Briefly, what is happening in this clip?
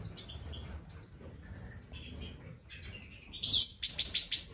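Black siskins chirping with scattered short, high calls.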